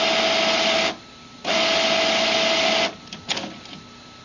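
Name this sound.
printer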